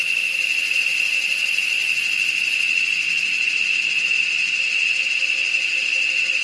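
A steady, high-pitched insect drone that holds unchanged throughout, with no break or change in pitch.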